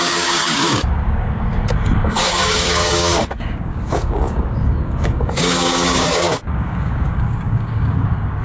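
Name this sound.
cordless ratchet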